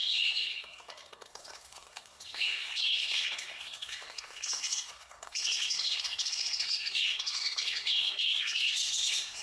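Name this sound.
budgerigar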